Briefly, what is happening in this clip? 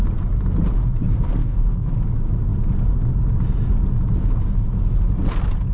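Inside the cabin of a 2005 Renault Laguna II on a cobblestone road: a steady heavy tyre and suspension rumble with scattered knocks and rattles.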